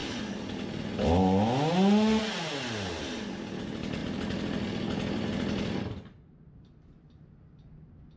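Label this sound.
chainsaw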